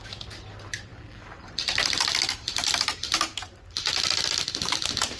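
Airsoft guns firing on full auto: two long bursts of fast, sharp clicks, the first about one and a half seconds in and the second about a second later.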